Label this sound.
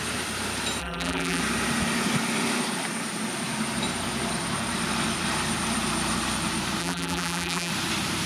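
PVC pipe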